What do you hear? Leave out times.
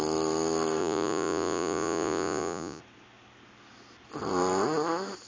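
A sleeping man snoring with an odd, pitched, almost voice-like tone.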